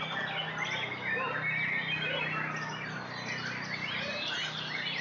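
White-rumped shama (murai batu) singing quick, varied phrases, overlapped by many other birds singing at once, over a steady low hum.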